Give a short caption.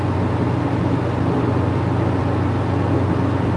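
Steady hum and hiss of an electric fan running, with no change through the stretch.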